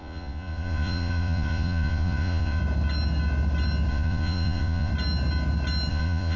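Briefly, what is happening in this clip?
Diesel freight locomotive horn sounding for a grade crossing.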